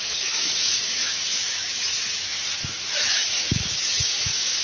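Steady high outdoor hiss of garden background, with a few soft low thumps about two and a half to four and a half seconds in.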